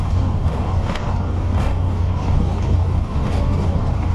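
Steady low drone of a tractor-trailer's engine and tyres on a wet road, heard inside the cab, with a few faint clicks here and there.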